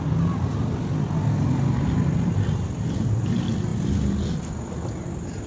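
A motor or engine running steadily with a low rumble.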